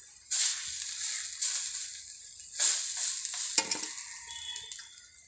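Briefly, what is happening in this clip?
Thin rice-flour batter sizzling on a hot oiled tawa as it is flung on by hand, each new splash of batter bringing a fresh surge of hissing.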